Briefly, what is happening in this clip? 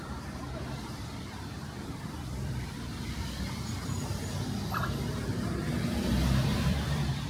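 Road traffic on a wet city street: cars passing close by.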